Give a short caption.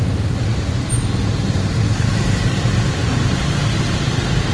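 Steady low rumble of road traffic, with a faint hiss over it.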